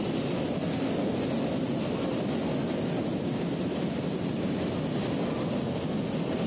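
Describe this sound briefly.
Freight train of open box wagons rolling past at close range.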